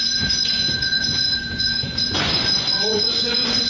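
A bell ringing over and over with high sustained tones, with one heavy thump about two and a half seconds in.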